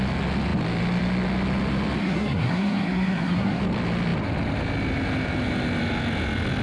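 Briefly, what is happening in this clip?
Indian FTR 1200's V-twin engine on a ride, revving up and easing off several times, its pitch rising and falling.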